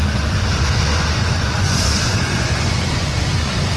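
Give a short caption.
Half-track armoured vehicle of the German WWII Sd.Kfz. 251 type driving slowly past, its engine running steadily with a deep, even rumble.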